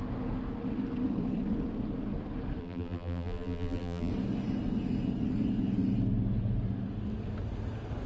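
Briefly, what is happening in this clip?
Slow car traffic heard from close behind on a bicycle.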